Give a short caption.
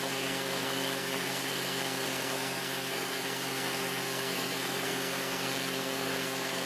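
Quicksilver ultralight's engine and propeller running steadily in flight, holding one pitch.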